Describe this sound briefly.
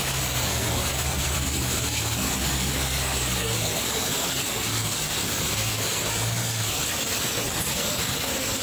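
Steady rushing hiss of floodwater.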